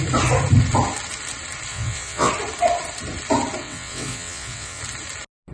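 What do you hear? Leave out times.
Pork belly and vegetables sizzling and crackling in a Nagatani-en Casserole Mine earthenware pot over a gas flame, with occasional louder pops.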